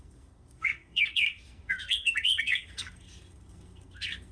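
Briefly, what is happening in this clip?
Red-whiskered bulbuls singing.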